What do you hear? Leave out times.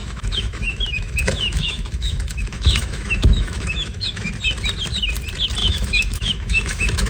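Small birds chirping over and over in short high calls, over a steady low rumble with scattered knocks.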